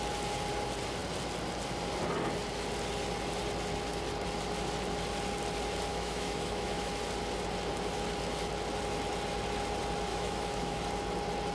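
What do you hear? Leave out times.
Steady road and tyre noise inside a car driving on a rain-soaked highway.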